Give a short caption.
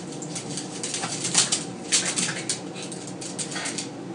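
Two small dogs play-fighting on a hardwood floor: irregular quick clicks and scrabbling of their claws on the boards.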